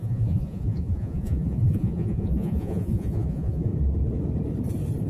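Running noise inside a Taiwan Railways Tze-Chiang express carriage under way: a steady low rumble of the train rolling along the track.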